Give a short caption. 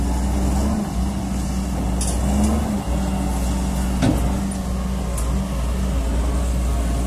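Doosan DX140W wheeled excavator's diesel engine running steadily under digging load, its note shifting as the arm and bucket work, with a few sharp knocks.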